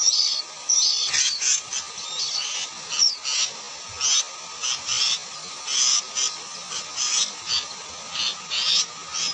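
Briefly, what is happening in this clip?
Sooty-headed bulbul nestlings begging in the nest.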